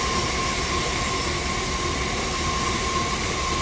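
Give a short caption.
A train running past at the platform: a steady rush of rolling noise with a steady high whine over it.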